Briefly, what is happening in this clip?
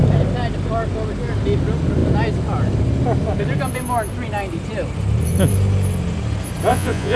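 Sports cars driving past one after another, among them a Lamborghini Gallardo and a classic air-cooled Porsche 911, their engines revving and accelerating with pitch rising and falling.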